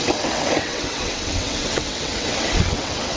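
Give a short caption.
Car wash vacuum station hose running, a steady loud hiss of suction air, with a few short knocks.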